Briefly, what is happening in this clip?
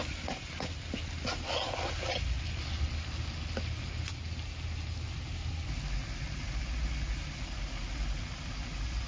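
A steel slotted spoon clinking and scraping against a metal kadai as a thick fish masala is stirred while it fries, over a steady sizzle.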